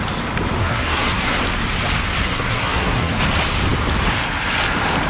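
Wind buffeting the microphone over water sloshing and splashing along the hull of a moving kayak, a steady rushing noise.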